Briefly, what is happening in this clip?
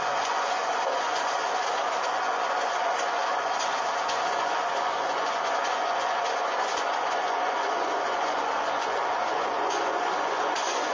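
A handheld gas blowtorch hisses steadily as it burns padded bra fabric. A few sharp crackles come from the burning fabric.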